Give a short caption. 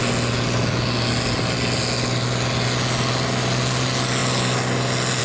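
A red farm tractor's engine at full throttle, pulling a weight-transfer sled in a tractor pull. It holds a steady high-revving note that sags a little in pitch as it bogs under the load.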